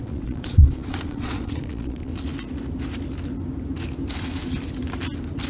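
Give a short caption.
Dry fallen leaves and twigs crackling and rustling in short bursts as they are handled and laid around a wooden stake on the forest floor.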